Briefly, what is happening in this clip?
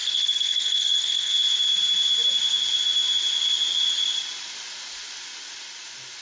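IG55 inert-gas fire-suppression discharge rushing out through a silenced nozzle: a loud, steady hiss with a high whistle.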